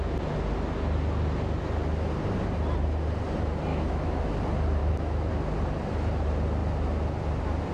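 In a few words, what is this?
boat engine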